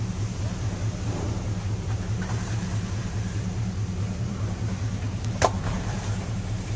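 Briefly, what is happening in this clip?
Steady low rumble of an idling engine.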